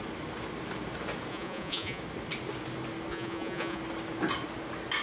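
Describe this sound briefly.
Utensils clinking against bowls and the hot pot.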